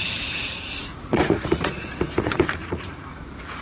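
Handling a cardboard shoebox and a pair of running shoes: faint paper rustle at first, then one sharp knock about a second in and a few lighter taps as the shoes are set down on the box.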